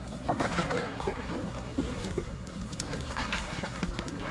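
Kayak being paddled: the double-bladed paddle dipping and splashing in the lake water, with scattered light knocks, over a steady low wind rumble on the microphone.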